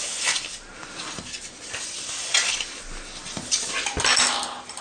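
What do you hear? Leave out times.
Cardstock being folded and burnished along its score lines: soft, scattered rubbing and sliding strokes of paper under hand and bone folder.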